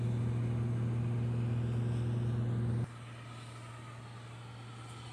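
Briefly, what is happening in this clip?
Steady drone of construction machinery engines running at a constant speed, with one even, unchanging pitch.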